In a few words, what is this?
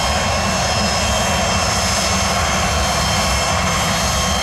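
jet engine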